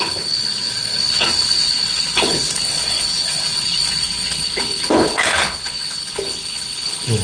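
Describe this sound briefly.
Chopped onion frying in hot oil in a wok: a steady sizzle, with occasional sharp knocks of a metal utensil against the pan.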